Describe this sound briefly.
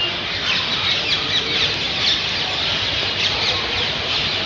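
Many birds chirping at once: a dense chorus of short, high, falling chirps that overlap throughout.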